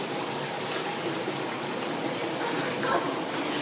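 Swimming-pool water splashing and sloshing around swimmers moving in it, a steady wash of noise, with faint voices in the background.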